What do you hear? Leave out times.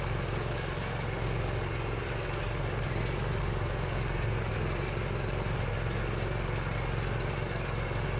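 Small air-cooled gasoline engine on a horse-drawn corn binder, running steadily as it drives the binder's cutting and tying mechanism.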